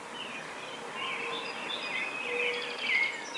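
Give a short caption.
A cow lowing.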